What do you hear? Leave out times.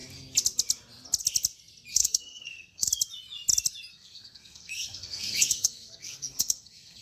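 Blue nuthatch calling.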